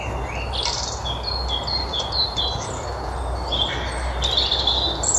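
A small bird singing outdoors, a quick two-note phrase repeated over and over, high note then lower note, over a faint background hum. A light tap sounds about a second in.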